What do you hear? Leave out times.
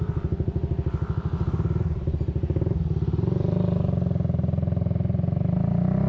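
Honda CBR250RR's parallel-twin engine running while riding.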